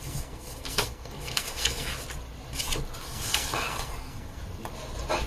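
A person biting into and chewing a grilled peri peri chicken sandwich on crusty bread: wet chewing and mouth sounds with several short crunchy clicks spread through, the sharpest about two and a half seconds in.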